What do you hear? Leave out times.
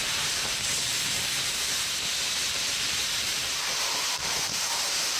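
Hand-held oxy-fuel cutting torch cutting through the thick steel side plate of a front-end loader bucket.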